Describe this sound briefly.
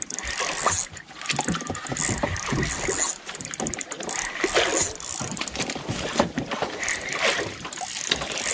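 Ryobi spinning reel being cranked to wind in a hooked fish, its gears running with a stream of small clicks, along with frequent knocks and bumps against the boat.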